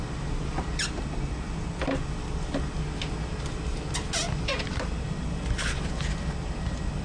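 Pet mink giving a few short, high-pitched squeaks and chirps, several close together near the middle, with one sharp knock about one and a half seconds in.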